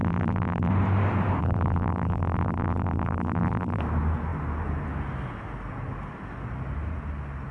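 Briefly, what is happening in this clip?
Sausages sizzling in a frying pan on a canister gas camping stove.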